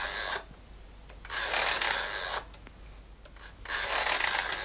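Crank of a 3D-printed plastic Curta mechanical calculator being turned by hand: each turn gives about a second of rasping, clicking gear noise as the sum is added and carried through the result dials, three turns about two seconds apart, the first ending just after the start.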